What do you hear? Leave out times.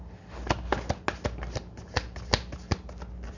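A deck of oracle cards being shuffled by hand.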